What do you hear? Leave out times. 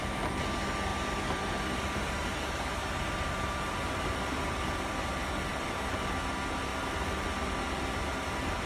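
Roomba robot vacuum running, heard from on top of it: a steady hum of its motors and suction fan with a constant whine. One sharp knock comes late on.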